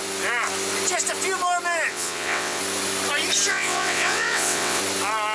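Steady, loud drone of a jump plane's propeller engines heard inside the cabin in flight, with voices raised over it at times.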